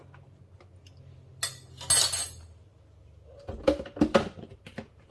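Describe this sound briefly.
Knocks and clicks of a plastic blender pitcher and lid being handled and set on a Ninja countertop blender base.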